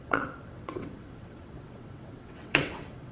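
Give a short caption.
Scattered sharp knocks and clacks, about eight at irregular intervals, from kitchen handling as pieces of frozen coconut are cut and put into a blender jar.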